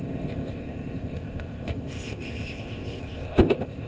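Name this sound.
boat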